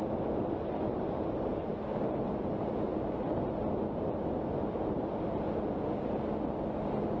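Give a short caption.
Wind noise on the onboard microphone of a Bixler 3 RC plane in flight, over the steady hum of its Turnigy 3542 1250kv brushless motor spinning a 10x7 propeller.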